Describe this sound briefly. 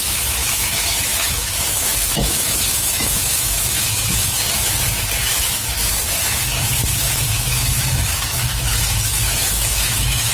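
Prawns, julienned carrot, capsicum and sliced onion sizzling in a wok over a high flame as a spatula stirs and tosses them.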